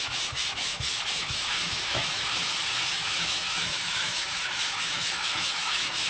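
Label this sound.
sanding block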